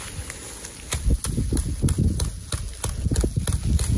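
A gloved hand taps a shovel blade laid flat on top of an isolated snow column in an extended column test: a steady series of sharp taps, about three a second, starting about a second in. The taps load the column to test whether the buried layer of near-surface facets will fracture and the crack run across the column. Here it did, on the tenth tap.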